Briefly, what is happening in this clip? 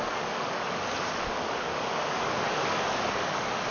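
Steady rushing of a fast-flowing mountain river over rocks and riffles.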